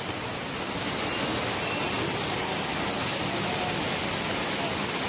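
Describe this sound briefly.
Heavy rain pouring steadily onto a wet street, a dense, even hiss.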